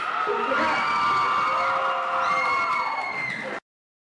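Crowd cheering and shouting, cut off suddenly near the end.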